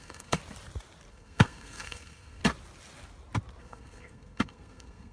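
Six sharp chopping strikes, evenly spaced about one a second.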